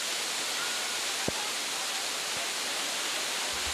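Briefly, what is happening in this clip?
Panval waterfall's water pouring over rock close by: a loud, steady rush and splash of falling water.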